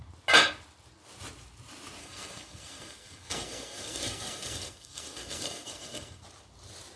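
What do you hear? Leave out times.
A plastic bag rustling and crinkling as it is handled, with a few sharp knocks.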